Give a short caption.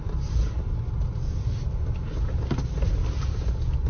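Road and engine noise inside the cabin of a moving Mahindra Scorpio N SUV: a steady low rumble.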